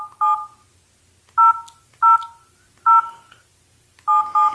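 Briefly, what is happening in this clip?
LG 442BG flip phone's keypad tones as keys are pressed to type a note: about ten short beeps, each a pair of notes sounding together. They come in small groups.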